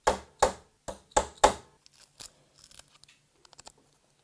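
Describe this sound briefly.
A paper strip rubbed against a wooden guitar headstock.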